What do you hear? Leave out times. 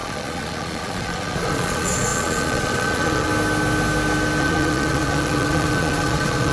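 Haas VF-3 vertical machining center milling a metal block: a steady spindle whine and cutting hum.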